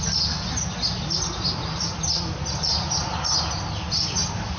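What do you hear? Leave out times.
A colony of baya weavers chattering: a dense, continuous run of rapid, high chirps over a steady low rumble.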